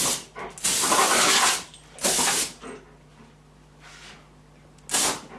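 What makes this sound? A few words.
air blow gun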